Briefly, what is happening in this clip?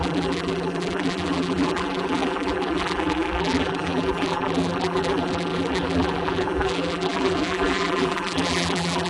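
Several dirt-track late model race cars' V8 engines running loud around the oval, their pitches rising and falling as the cars lap.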